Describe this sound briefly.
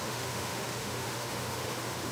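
Twin Rolls-Royce Merlin V-12 engines of a de Havilland Mosquito running steadily on the ground, propellers turning, with an even low pulsing and no change in power.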